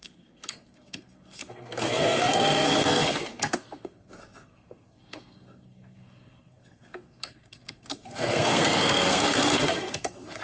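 Singer electric sewing machine running in two short bursts, stitching two seams, each burst speeding up and then slowing to a stop. Light clicks and fabric handling between the bursts as the piece is repositioned.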